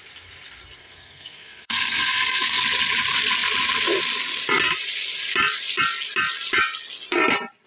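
Liquid sizzling loudly in a hot metal cooking pot, starting suddenly about one and a half seconds in and slowly dying down. In the second half, a quick run of about seven sharp metal clanks as a slotted metal ladle knocks against the pot and the lid goes on.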